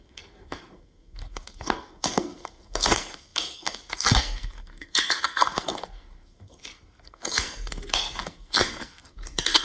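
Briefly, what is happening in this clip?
Hands squishing and stretching slime, giving irregular clusters of sticky crackles, pops and tearing sounds.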